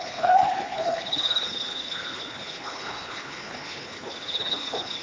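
Outdoor ambience: an insect's high pulsing buzz repeats about every three seconds, a short hooting call sounds about half a second in, and faint voices murmur in the background.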